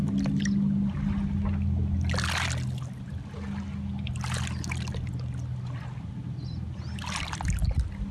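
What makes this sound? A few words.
lake waves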